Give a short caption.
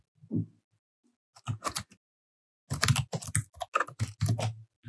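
Typing on a Samsung Chromebook's laptop keyboard.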